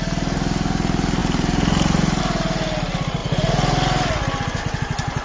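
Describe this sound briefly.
A scooter's small engine running at low revs.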